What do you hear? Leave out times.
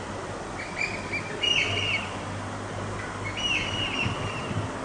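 A bird calling.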